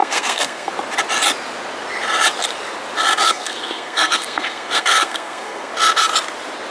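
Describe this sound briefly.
Hand-held carving blade cutting wood out of the bowl of a birch kuksa.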